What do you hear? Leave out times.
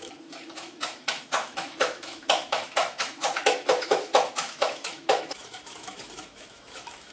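Wire whisk beating a batter in a glass bowl.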